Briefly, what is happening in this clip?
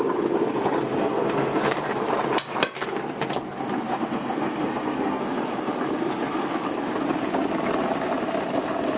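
Boiling water being poured from a stainless saucepan into a plastic tub of caustic soda, a steady rushing noise.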